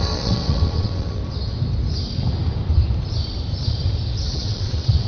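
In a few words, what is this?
chirping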